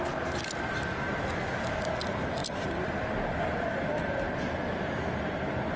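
Steady hum of city street traffic, with a few faint clicks.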